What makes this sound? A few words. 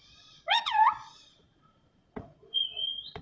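parakeet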